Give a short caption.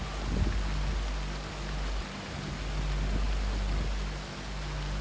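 Shallow mountain river rushing over stones and pebbles: a steady hiss of flowing water, with an uneven low rumble beneath it.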